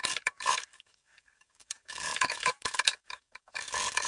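Sewing machine stitching a seam through terry towelling and cotton, faint, in two runs with a pause of about a second between them.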